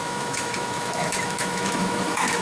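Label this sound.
bicycle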